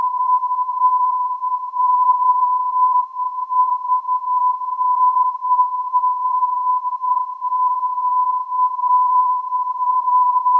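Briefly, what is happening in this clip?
Steady 1 kHz sine-wave test tone: a continuous pure beep held at one pitch and one level, the line-up tone that accompanies a television test card.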